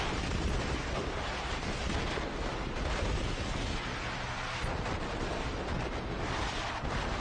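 Wind buffeting the microphone of a camera on a motorcycle at riding speed: a loud, steady rush with a heavy low rumble.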